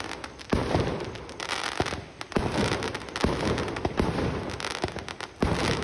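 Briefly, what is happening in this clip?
Legendary Fireworks 'Treasure Island' 20-shot fireworks cake firing shot after shot.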